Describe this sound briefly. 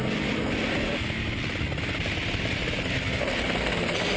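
Enstrom F-28F piston helicopter flying low and close past, its turbocharged engine and rotor beat loud and steady.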